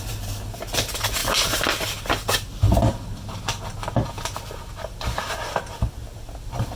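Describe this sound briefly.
Large 6.35 cm lever-style craft paper punch pressed down on envelope paper several times: sharp plastic clunks with paper rustling and scraping between them. The punch is dull and is not cutting through the paper cleanly.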